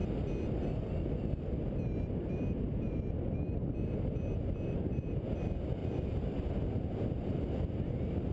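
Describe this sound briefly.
Steady rush of airflow wind on the microphone during paraglider flight, with a variometer's faint beeping running through it in short repeated tones that glide upward in places, the sound it makes when the glider is in rising air.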